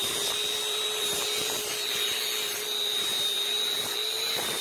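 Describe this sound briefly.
Angle grinder running against steel exhaust pipe, its motor whine sagging and recovering again and again as the disc bites into the metal.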